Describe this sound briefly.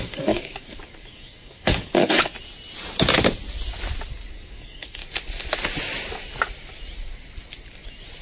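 Blade chopping into oil palm fronds.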